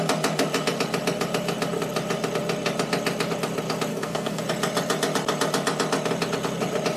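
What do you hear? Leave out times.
Lambretta scooter's two-stroke single-cylinder engine running.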